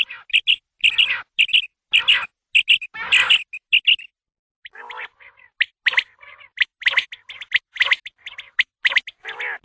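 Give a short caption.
Common quail calling.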